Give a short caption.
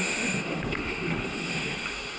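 Underwater recording of scuba breathing.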